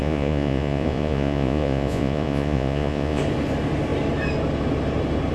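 Alexander Dennis Enviro200 MMC bus heard from inside the passenger saloon: a steady drone of the diesel engine and running gear, with a low steady hum setting in about half a second in.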